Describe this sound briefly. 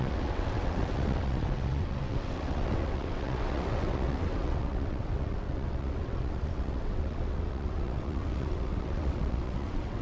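Strong gusting wind rumbling on the microphone over heavy surf breaking and washing across a rocky shore, a constant noise.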